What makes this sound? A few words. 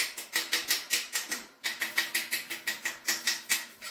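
metalwork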